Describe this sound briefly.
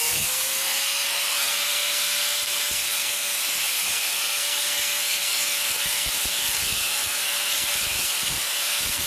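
Angle grinder spinning up at once to a steady high whine and grinding down the plastic hub of a washing machine pulsator, with irregular scraping as the disc bites.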